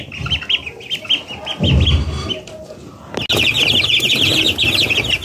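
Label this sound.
duckling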